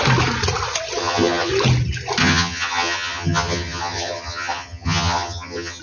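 Water splashing and sloshing in a shallow fish pond, with irregular splashes as netted fish thrash at the surface and people wade and handle the catch.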